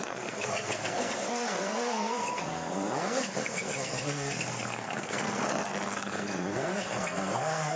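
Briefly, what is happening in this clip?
Rally car's turbocharged engine revving hard as it passes close by, pitch swinging rapidly up and down through gear changes and lifts.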